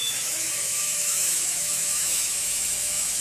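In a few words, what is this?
hiss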